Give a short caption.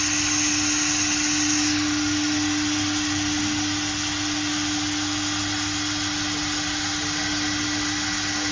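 Spindle of a three-spindle wood CNC router running with a steady pitched whine while its bit routes grooves into a wood panel.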